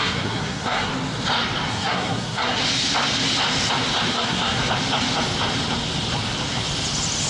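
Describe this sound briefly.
Baldwin-built narrow-gauge steam locomotive chuffing as it pulls away.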